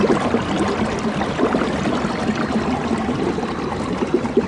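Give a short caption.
Small stream flowing.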